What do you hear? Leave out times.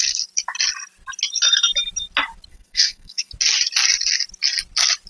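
Rolling pizza-cutter wheel pressing through crisp baked tostada chips on parchment paper: a run of faint, irregular crunches and crackles.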